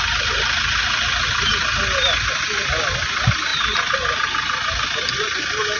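An SUV's engine idling steadily, a low even rumble, with men's voices talking over it.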